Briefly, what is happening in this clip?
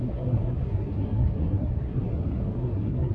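Steady low rumble of a car moving at highway speed, heard inside the cabin: tyre and engine noise with no distinct events.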